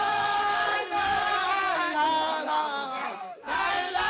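A group of men chanting loudly together in unison, holding long notes in phrases broken by a short breath about a second in and another just before the end.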